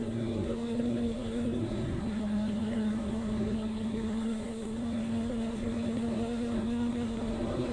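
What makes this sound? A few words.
motorcycle engine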